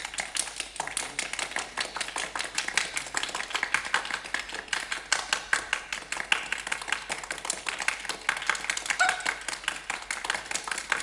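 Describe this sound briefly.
Foley made with kitchen tools.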